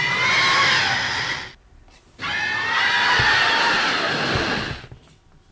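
Two long, screeching monster roars with a short gap between, the second a little longer.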